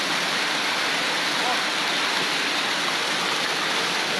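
Hailstorm: hailstones falling and hitting the ground in a dense, steady rush of noise.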